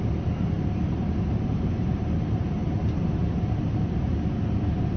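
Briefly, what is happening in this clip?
Cabin noise of a Boeing 787-9 Dreamliner in cruise at about 38,000 ft: a steady, even low rumble of airflow and engines.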